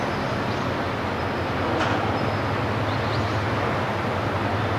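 Steady low drone of a RORO cargo ship's diesel engines as the ship passes close by, over a continuous rushing noise.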